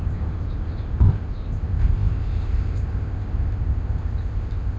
USA, Virginia, Washington DC, Birds, Binaural